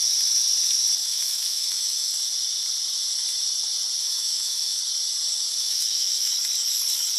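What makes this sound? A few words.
insects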